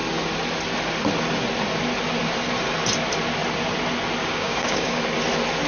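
Fingers handling pieces of cooked chicken in a stainless-steel bowl: soft squishes and a few light clicks, over a steady low hum.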